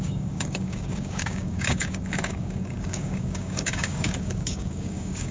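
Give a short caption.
Steady engine hum heard from inside a van's cab.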